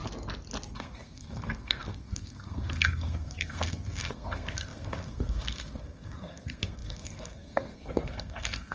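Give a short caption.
Close-miked chewing and mouth sounds of someone eating rice and curry by hand.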